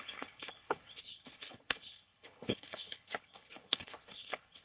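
Playing cards being shuffled and dealt onto a mat: an irregular run of sharp clicks and slaps, a few of them louder than the rest.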